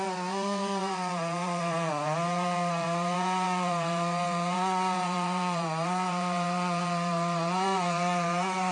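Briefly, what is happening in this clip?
Stihl MS500i fuel-injected two-stroke chainsaw with a 32-inch bar running at full throttle while cutting through a large log.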